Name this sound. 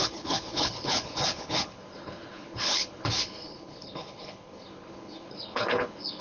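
lino cutter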